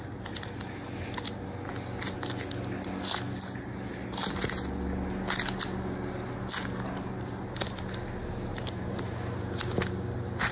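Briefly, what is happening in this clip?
Crayola Model Magic foam clay being kneaded and squeezed in the hand, giving scattered faint crackles and clicks over a low steady hum.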